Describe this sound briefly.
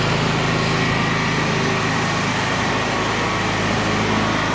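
A board edger's small engine running steadily under load while a board is ripped through its saw blades, with a couple of brief knocks along the way.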